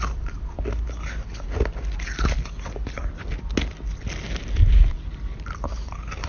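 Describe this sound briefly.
Freezer frost being chewed and crunched: irregular crunches of packed ice crystals between the teeth.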